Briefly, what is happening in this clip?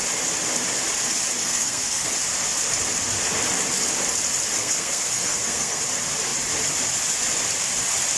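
Heavy rain pouring steadily, a continuous hiss.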